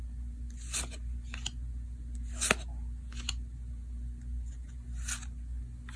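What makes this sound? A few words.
trading cards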